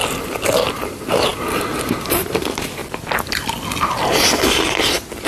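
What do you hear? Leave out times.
Close-miked eating sounds: a person biting into and crunching food, with chewing between the bites, in irregular crackly strokes.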